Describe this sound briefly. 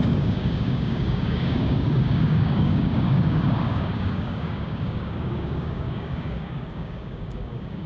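Boeing VC-137C (707) jet engines, Pratt & Whitney TF33 (JT3D) turbofans, loud as the aircraft rolls past at speed on the runway, with a steady high fan whine. The whine fades out first.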